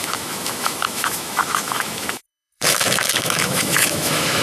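Hands handling a fire-starting kit in a small hard plastic case: faint scattered clicks and rustles as cotton wool pads are pulled out and items are shifted. After a brief break, louder rustling and handling with one sharp click.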